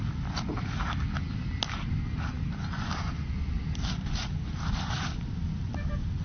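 Hands stuffing chopped herbs into whole fish lying on large leaves: irregular rustling and crinkling of the leaves and soft scrapes, with two sharp clicks about one and a half and three and a half seconds in.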